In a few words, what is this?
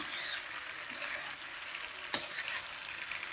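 frying food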